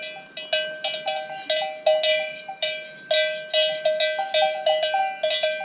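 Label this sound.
cowbell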